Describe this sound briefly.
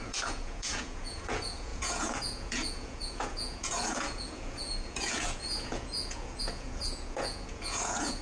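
Metal spoon scraping and clinking against a metal kadai while a thick mixture of cooked cucumber and ground coconut paste is stirred.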